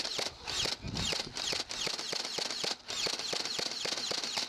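Foam-dart blasters firing in a rapid run of sharp clicks and pops, several a second, without a break.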